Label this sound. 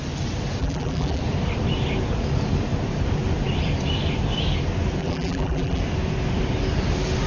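birds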